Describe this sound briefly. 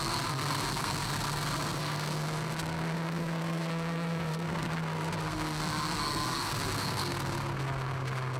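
Sport motorcycle engine running under way at low road speed.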